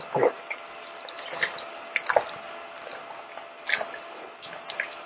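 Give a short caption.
Sliced strawberries in a thick strawberry sauce being stirred with a wooden spoon in a glass bowl: faint, irregular wet squishes and squelches.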